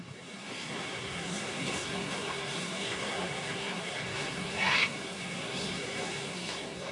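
Steady machinery hum and rush inside a food truck's kitchen, with a brief high warbling squeak about four and a half seconds in.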